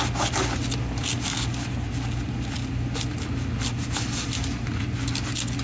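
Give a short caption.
Scattered small clicks, taps and scrapes from a metal pinball drop-target assembly being handled and wiped clean with a cloth, over a steady low hum.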